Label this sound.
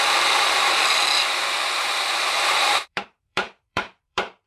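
angle grinder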